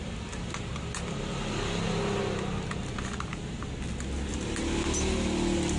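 Scattered light clicks and rubbing of hands handling and prying at a gaming mouse's plastic shell, over a steady low hum.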